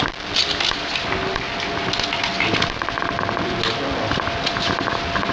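Sharp, irregular clicks and taps from a pet fox scrabbling on a tiled floor as she tugs at a rawhide chew, her claws clicking on the tiles, with a quick run of clicks about three seconds in.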